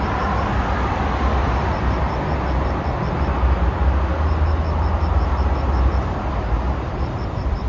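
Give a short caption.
Outdoor ambience.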